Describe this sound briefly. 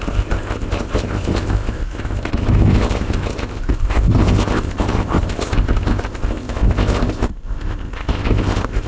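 Mountain bike riding over rough trail: a continuous rattle and clatter with many small knocks from the bike and tyres on rocks and roots.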